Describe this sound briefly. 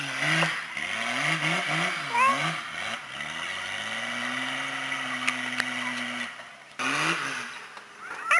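Nissan GQ Patrol engine revving hard up and down, over and over, as the four-wheel drive charges up a steep rutted dirt hill.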